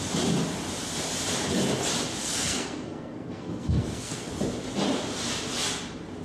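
A paintbrush swept in long arcs across a wall, making rough swishing scrapes, about five in a row, with a short low thump about four seconds in.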